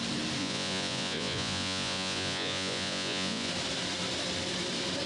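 Steady hiss with a faint low hum inside a moving ropeway cable-car cabin, with a couple of faint clicks.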